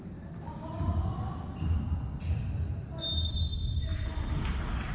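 Basketball game play in a large hall: a ball bouncing on the court with repeated thuds and players' movement, and a short, steady high-pitched squeal about three seconds in.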